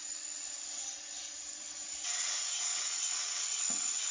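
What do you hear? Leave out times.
Sawmill machinery running: a steady hum with a high whine and a few scattered knocks.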